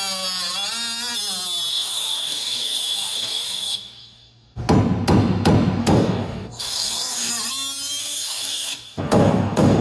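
Power cutting tool cutting through a rusted, stripped shock absorber mounting nut. Its motor whine sags and recovers in pitch under load, with a hiss of grinding over it. After a short break about three and a half seconds in, the cut goes on in choppy, stuttering stretches.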